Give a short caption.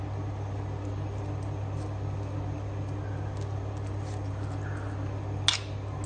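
A metal spoon spreading tomato sauce over pizza dough in a pan, with a few light clicks of the spoon against the dishes.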